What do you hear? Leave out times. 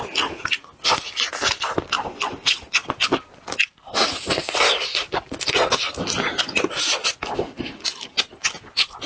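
Close-miked mouth sounds of gnawing on a braised sheep's leg bone: wet smacking and clicking, with a few longer hissing stretches of sucking at the meat on the bone.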